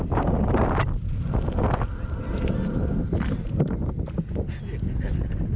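Wind rumbling on the microphone of a bike-mounted camera while a mountain bike rolls over a gravel track, with scattered clicks and rattles from the tyres and bike.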